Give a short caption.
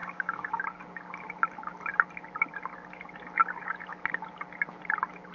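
Stream water heard underwater through a GoPro in its housing: a dense, irregular patter of small pops and crackles from the trickling flow over a steady low hum.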